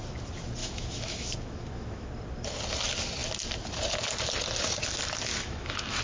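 A paper cup being handled in the hands, crinkling and rustling with many small sharp clicks for about three seconds, starting about two and a half seconds in. A steady low rumble runs underneath.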